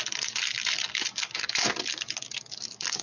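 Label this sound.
card pack wrapper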